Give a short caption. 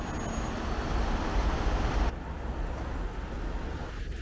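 Vehicle and street traffic noise.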